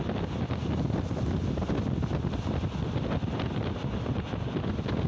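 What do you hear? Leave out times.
Wind rushing over the microphone at the open side window of a large vehicle at motorway speed, over steady tyre and road noise and a low engine hum, carrying on as the vehicle drives into a road tunnel.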